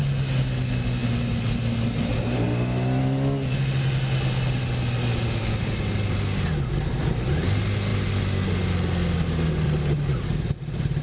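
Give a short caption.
Honda Hurricane 1000 (CBR1000F) inline-four engine under way. It revs up and eases off early on.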